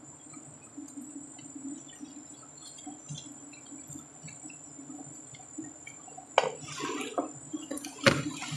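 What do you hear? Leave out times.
Knife cutting into a wild giant honey bee (Apis dorsata) comb.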